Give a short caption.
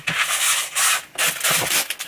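Glass jars and tin cans knocking and clinking as they are handled and set down on a pantry shelf, in irregular clusters of short knocks, with rubbing and rustling of a rubber-gloved hand against the shelf and packaging in between.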